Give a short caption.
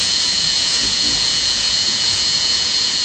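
Steady high-pitched insect drone in the woodland.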